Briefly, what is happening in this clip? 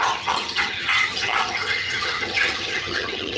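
Coolant poured from a jug through a funnel into a motorcycle radiator.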